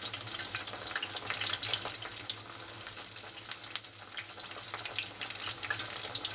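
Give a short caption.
Vegetable tempura (battered eggplant and green shoots) deep-frying in a pot of oil, giving a steady, dense crackling sizzle.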